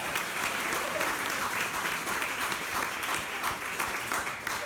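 Audience clapping loudly, with a few voices calling out among the claps, dying away right at the end.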